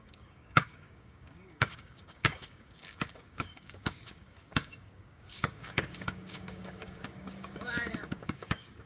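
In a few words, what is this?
basketball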